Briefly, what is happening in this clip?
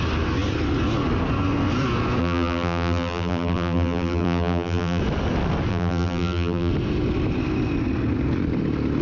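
Off-road motorcycle engine running while being ridden, its pitch rising and falling again and again as the throttle opens and closes, over a steady rushing noise.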